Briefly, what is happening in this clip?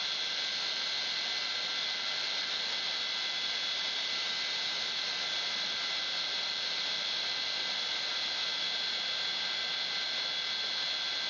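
Boeing 737 jet engines running at idle: a steady high whine over an even rush, with no change in pitch.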